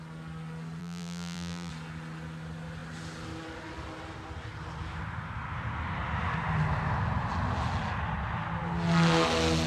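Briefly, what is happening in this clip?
OMPHOBBY M2 V2 micro electric RC helicopter in flight: a steady whine of its spinning rotors and motors. It swells louder.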